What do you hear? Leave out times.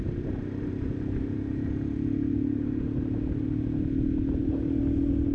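Barton Volcano 50cc motorcycle engine under way, heard from the rider's seat with wind noise on the microphone.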